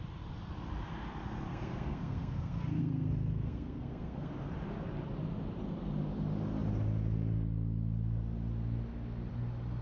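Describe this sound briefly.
Road traffic heard from a moving car: steady engine hum and tyre noise on a wet road.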